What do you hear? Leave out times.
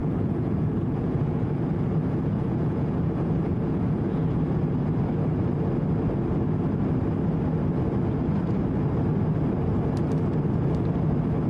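Steady cabin noise of a SWISS Airbus A220-100 in flight, heard inside the cabin: a low, even rush of engine and airflow noise with a faint high whine held throughout.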